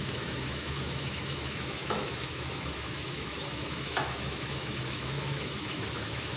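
Vegetable pakoras deep-frying in hot oil on a medium-low flame: a faint, steady sizzle, with two light taps of the turning spoon about two and four seconds in.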